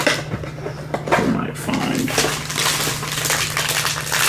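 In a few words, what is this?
card pack wrapper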